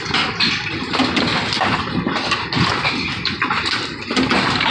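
Hailstorm: hailstones striking the ground and nearby surfaces in irregular sharp knocks and clicks, over a steady rushing noise of the falling hail and rain.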